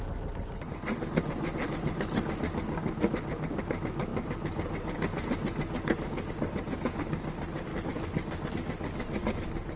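Single-cylinder Volvo MD1 inboard diesel running, a steady rhythmic chugging clatter of about five beats a second. The sound shifts about half a second in and cuts off suddenly near the end.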